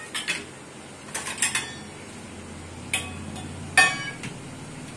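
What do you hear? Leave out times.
Stainless steel saucers and dishes clinking and clattering as they are lifted from a steel plate rack and set down on the counter, in a string of sharp metallic clanks, some in quick pairs and threes.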